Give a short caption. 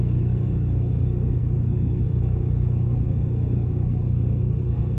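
Room tone.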